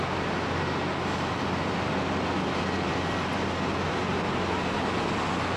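Jet airliner engines running at low taxi thrust: a steady, even rush of noise with a constant low hum underneath.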